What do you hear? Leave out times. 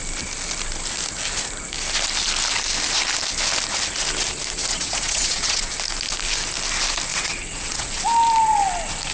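Night ambience of a steady high insect chorus, with the crackle and rustle of dry leaf litter as a European hedgehog snuffles through it foraging.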